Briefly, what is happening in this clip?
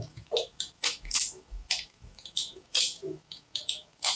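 Utility-knife blade carving and shaving a bar of crunchy soap.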